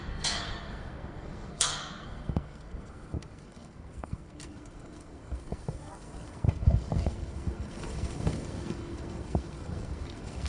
Saint-Nazaire, France - Son barreaux des grilles du Petit Maroc
Son des barreaux des grilles du petit Maroc frappé par une tige métallique tenue par une personne qui court, à proximité du sous-marin, suivi du son des rubans de chantier claquant au vent.